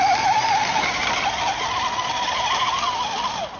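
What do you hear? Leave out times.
Radio-controlled crawler truck's small electric motor and gears whining as it climbs a grassy slope, the pitch wavering up and down with the throttle.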